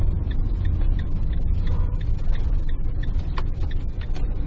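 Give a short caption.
Campervan heard from inside the cab while driving slowly: a steady low engine and road rumble, with many small irregular clicks and creaks from the van's interior rattling.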